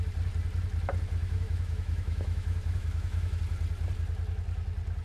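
ATV V-twin engine running at a steady speed: a low, even, rapidly pulsing hum.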